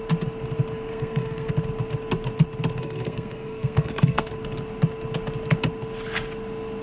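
Typing on a computer keyboard: irregular runs of short key clicks, over a steady electrical hum.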